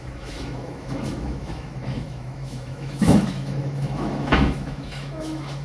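Two knocks of kitchen cupboard doors being shut, one about two and a half seconds in and a second a little over a second later, over a steady low hum.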